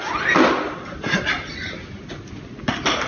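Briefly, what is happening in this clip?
Weight plates being changed on a barbell's steel sleeve, metal clanking against metal.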